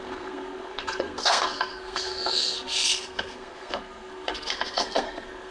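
Power cable and plug being handled and connected at the back of a printer: scattered light clicks and knocks with some rustling of cables, the sharpest click about a second in and a run of clicks near the end. A faint steady hum runs underneath.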